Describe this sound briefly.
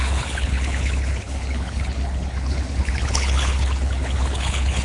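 River ambience beside the Rhine: a steady low rumble, with water washing and lapping against a stone riprap bank.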